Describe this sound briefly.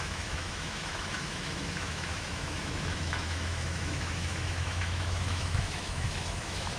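Steady rain falling: an even hiss with a couple of faint ticks.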